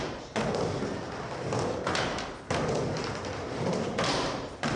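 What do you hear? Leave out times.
Skateboard riding back and forth on a wooden mini ramp.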